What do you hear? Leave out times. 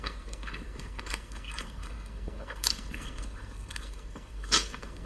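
Close-miked chewing and lip smacking of a mouthful of tender braised chicken leg: irregular wet clicks and short crunchy bursts, a few louder ones standing out.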